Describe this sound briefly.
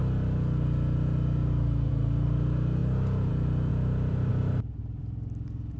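Can-Am side-by-side engine running as it tows a sawmill trailer over a rough forest trail.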